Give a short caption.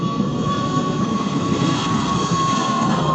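Airbus A321neo's two CFM LEAP-1A turbofans at takeoff thrust during the takeoff roll and liftoff.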